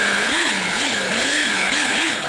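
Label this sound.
RC car engine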